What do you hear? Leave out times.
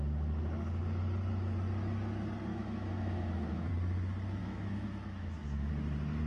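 Doosan-Moxy MT41 articulated dump truck's diesel engine running as the truck drives close by, a deep steady engine note.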